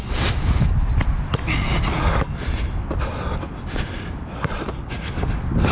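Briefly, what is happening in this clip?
A basketball bouncing and thudding on an outdoor hard court, in a long run of sharp knocks, with footsteps.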